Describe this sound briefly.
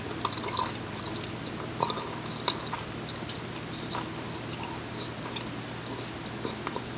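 Close-up mouth sounds of chewing fettuccine alfredo and garlic bread: soft wet smacks and small clicks scattered irregularly throughout, over a steady low hum.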